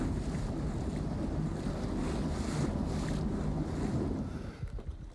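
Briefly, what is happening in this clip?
Wind buffeting the microphone on a boat over choppy water, a steady low rumbling rush with water slapping around it.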